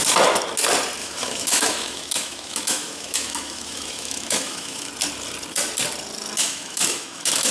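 Three left-spin Beyblade Burst spinning tops clacking against each other and the plastic stadium wall in sharp, irregular clicks, several a second, coming thicker near the end.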